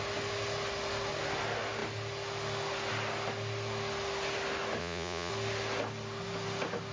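Numatic Henry Wash vacuum cleaner running steadily, its motor giving a constant whine, while its floor tool is worked over a wet concrete floor. The sound dips briefly about six seconds in, and a couple of light knocks follow.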